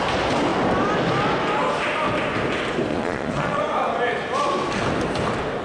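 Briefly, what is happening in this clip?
Nine-pin bowling in a hall.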